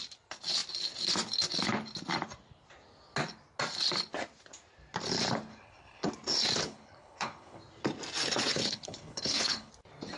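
Steel hammer head scraping and chipping old mortar out of the joints between concrete patio slabs: an irregular run of gritty scrapes and sharp knocks with short pauses between strokes.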